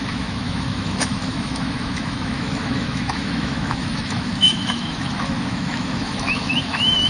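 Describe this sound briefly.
Outdoor background noise: a steady low rumble.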